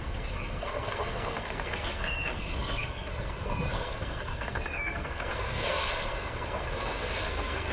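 Tour boat under way at sea: a steady low engine rumble under a rush of wind and water, swelling briefly about six seconds in.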